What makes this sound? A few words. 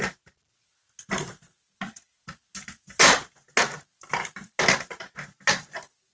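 action figures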